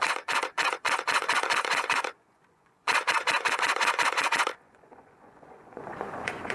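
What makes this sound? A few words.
airsoft gun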